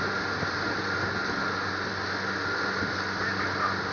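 Motorboat engine running steadily under way, a constant hum, with rushing water and wind noise over it.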